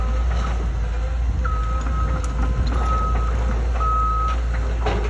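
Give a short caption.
Cat 316F tracked excavator's diesel engine running with a steady low rumble.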